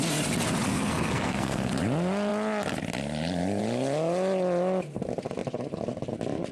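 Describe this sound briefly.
Rally cars on a gravel stage accelerating hard, engine pitch climbing and dropping back with each upshift, over a hiss of tyre and gravel noise.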